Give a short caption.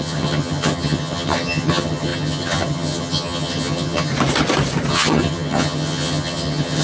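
Light, scattered clicks and knocks of plastic blister-card toy car packages being handled and set down.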